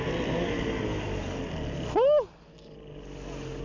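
Snowmobile engine running, with a sudden sharp rev about two seconds in whose pitch shoots up and falls straight back, the loudest moment; the engine then falls much quieter as the sled bogs down on a snow mound.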